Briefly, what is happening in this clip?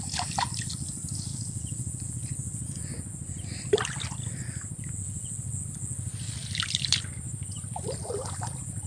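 Water dripping and trickling off a wet gill net as it is hauled in by hand from shallow water.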